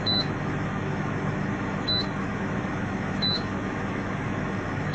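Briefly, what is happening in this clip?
COMLIFE fan heater running with a steady rush of air, while its control panel gives about ten short, high beeps at irregular intervals as its temperature and timer settings are stepped through.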